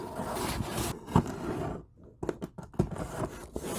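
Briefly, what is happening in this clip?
Packing tape tearing off a cardboard shipping box, the flaps being pulled open and bubble wrap crinkling around the package inside.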